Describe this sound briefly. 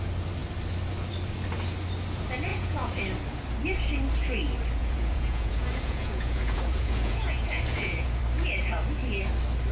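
Double-decker bus in motion, heard from the upper deck.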